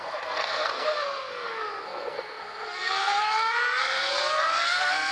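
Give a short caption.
Formula 1 car engine at high revs.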